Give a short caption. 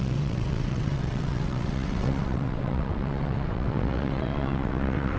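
Riding a motorbike through dense scooter and car traffic: a steady engine and road rumble with wind on the microphone. Several short horn toots sound around it.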